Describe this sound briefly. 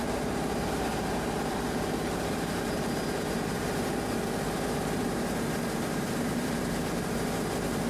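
A passenger river boat's engine heard from on board, running steadily under way as a hum of several steady tones, over the rush of the wake.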